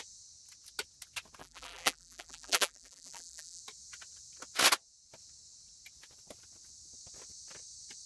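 Scattered clicks and knocks of a tool and the motorcycle seat being handled and set in place, the loudest a short clatter a little over four and a half seconds in, over a steady high hiss.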